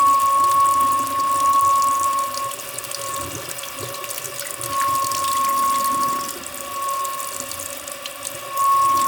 domestic sound. I discovered that when a stream of water from the faucet hits the bottom of my tea brewer on a certain angle, it makes a nice, gentle whistling sound. (roland r-07)
Poznań, Poland, January 2019